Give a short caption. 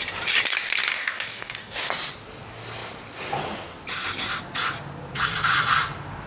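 Aerosol copper grease sprayed onto bolt threads and threaded holes in several short hissing bursts.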